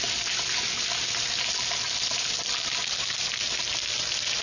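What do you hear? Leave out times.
A stream of water splashing and spattering onto the sealed aluminium case of a fanless waterproof mini PC and the wet surface around it. It makes a steady, even hiss with no pauses.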